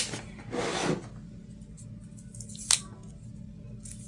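Hands handling craft supplies on a desk: a quick rustle at the start, a longer papery rasp about a second in, and a single light click near three seconds, as a pen is set down and a roll of washi tape is picked up.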